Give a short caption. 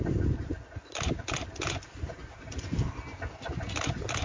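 Wind gusting on the microphone, with sharp clicks in short runs of two or three.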